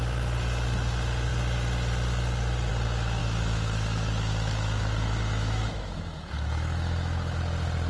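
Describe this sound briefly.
New Holland Al-Ghazi 65 hp tractor's diesel engine running steadily under load as it hauls a heavily loaded sugarcane trolley.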